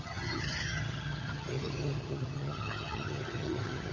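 City street traffic noise: a passing vehicle's low engine rumble swells briefly about half a second in, then eases into steady street noise.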